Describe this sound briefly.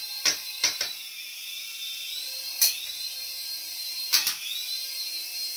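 Small toy RC helicopter's electric rotor motors whining at a high pitch, the pitch rising and dipping with the throttle.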